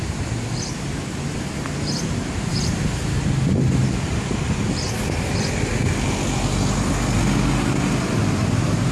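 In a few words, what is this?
vehicle engine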